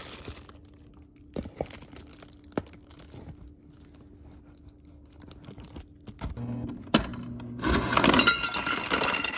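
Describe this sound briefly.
Water poured from a jug into a stainless-steel pot.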